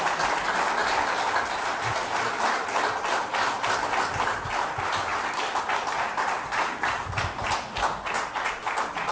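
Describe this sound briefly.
Audience in a hall applauding steadily for a long stretch.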